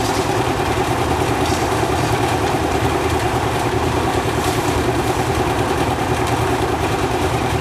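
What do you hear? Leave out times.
Engine of a portable concrete drum mixer running steadily while the drum turns, with a few brief rattles as material is tipped into the drum.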